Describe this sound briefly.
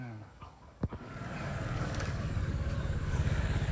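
Motorbike engine running while riding.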